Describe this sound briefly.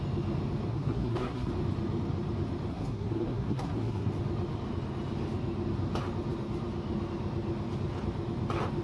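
Steady motor drone with a constant hum, over scattered sharp knocks and clacks of bricks being handled and set on a brick wall.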